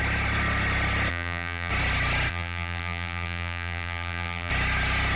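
Swaraj 744 tractor's three-cylinder diesel engine running steadily, heard close to its upright exhaust. The sound breaks off suddenly near the end and a quieter engine sound follows.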